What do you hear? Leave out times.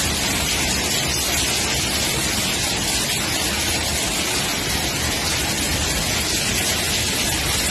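Steady rain falling, an even, constant hiss.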